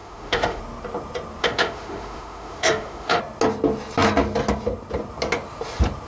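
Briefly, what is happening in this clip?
Irregular clicks, taps and scrapes of pliers and metal parts being handled inside an open steel desktop computer case as it is taken apart.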